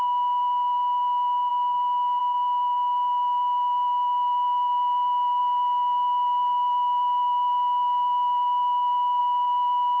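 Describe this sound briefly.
Steady 1 kHz line-up test tone accompanying colour bars at the head of a videotape, held at one unchanging pitch and level; it is the reference signal for setting audio levels.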